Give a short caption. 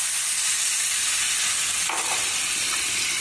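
Spatula scraping and knocking against a frying pan while stir-frying in hot oil, with a sizzle underneath.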